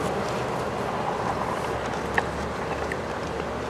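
Steady outdoor background noise, with a faint click of a fork against a plate about two and a half seconds in.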